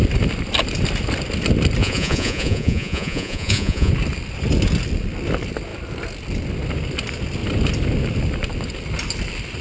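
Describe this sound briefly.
Wind rushing over the microphone and the clatter of a downhill mountain bike descending a dirt forest trail at speed.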